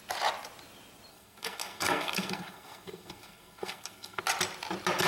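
Clicks and light metallic clatter as a network switch's circuit board, with its metal port cages, is handled and lifted out of its sheet-steel chassis, knocking against it. One bunch of knocks comes about one and a half seconds in and another near the end.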